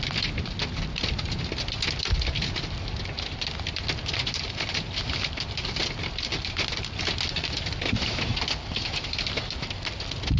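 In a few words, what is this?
graupel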